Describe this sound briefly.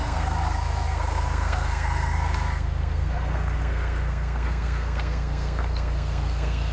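Engine of a high-pressure drain jetter running steadily while its jetting hose is worked in a storm-water pit.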